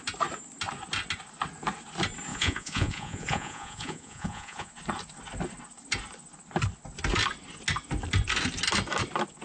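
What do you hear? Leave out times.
Hand screwdriver driving screws into a plastic steering-column cover, with irregular clicks, scrapes and knocks of the plastic trim, coming in short clusters.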